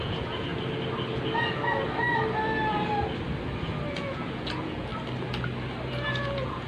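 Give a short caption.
Chickens calling.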